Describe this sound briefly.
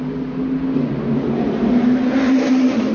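Race cars passing one after another at racing speed, about five loud passes. The engine pitch rises in steps as the cars accelerate through the gears, and other engines run between the passes.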